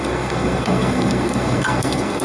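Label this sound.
clicks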